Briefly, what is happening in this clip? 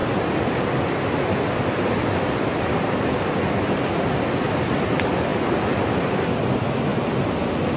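A fast-flowing river rushing steadily over rocks.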